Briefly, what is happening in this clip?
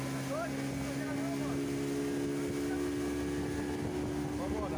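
A motorboat's engine running steadily with a constant hum, over a rush of water and wind on the microphone.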